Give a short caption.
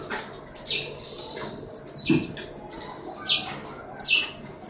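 A ferret scuffling and scraping as it drags a lemon across a tiled floor under a kitchen cabinet: irregular short scrapes.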